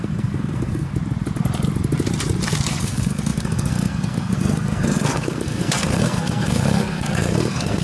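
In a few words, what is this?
motorcycle engine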